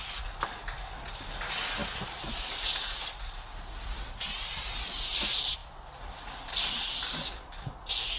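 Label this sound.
spray can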